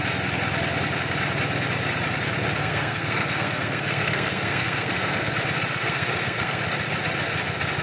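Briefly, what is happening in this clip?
Bandsaw mill sawing a large teak log and running on as the carriage is reset, a loud, continuous machine noise.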